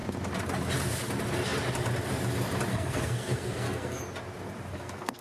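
Amtrak Capitol Limited passenger train running along the track: a steady low rumble with occasional sharp clicks of wheels on the rails. It grows louder about half a second in and eases off near the end.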